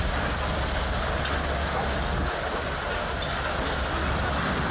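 Scrap yard machinery, a grapple material handler among it, running with a steady low diesel rumble while scrap metal is dropped, making scattered clanks and bangs. The loudest clank comes near the end.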